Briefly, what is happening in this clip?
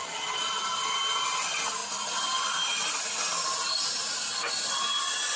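A woodworking tool working on wood: a steady hissing, scraping noise with a faint whine.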